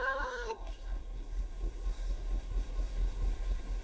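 A short, high-pitched wavering cry, under a second long, at the start. After it comes steady wind noise with a low rumble on the microphone.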